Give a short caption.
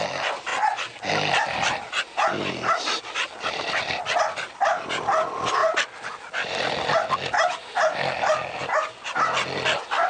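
Young brindle dog barking and growling over and over as it goes after and bites a swung burlap bite rag. It is working in prey drive, the play of the hunt, not defence.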